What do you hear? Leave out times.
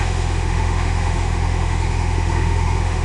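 Steady engine idling sound, a low even hum that does not change in pitch or level.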